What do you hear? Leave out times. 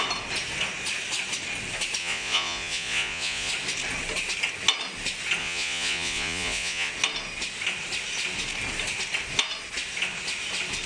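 Double-station paper cup forming machine running, making paper souffle or baking cups: a steady, dense metallic clatter of many small clicks.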